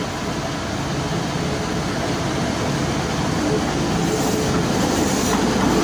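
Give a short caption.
Diesel locomotive hauling passenger carriages coming along the track, its engine and wheels growing steadily louder as it draws up and starts to pass close by.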